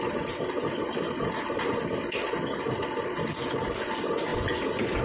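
Kitchen faucet running steadily into the sink, with a few light clicks and clatters over the flow.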